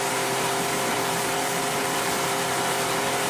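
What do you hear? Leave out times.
Honda 50 hp four-stroke outboard motor running steadily with the boat under way, a constant engine tone over a rush of wind and water.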